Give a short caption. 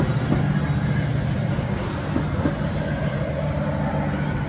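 Metra bilevel push-pull commuter train pulling out and rolling past, its wheels clacking on the rails over the steady low drone of its F40PH diesel locomotive.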